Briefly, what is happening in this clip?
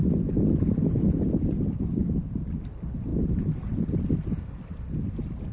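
Small sea waves washing over a rocky shore.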